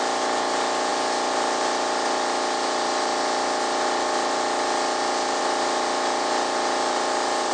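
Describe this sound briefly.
Shop air compressor running steadily with a layered hum, under the hiss of an air spray gun laying on primer.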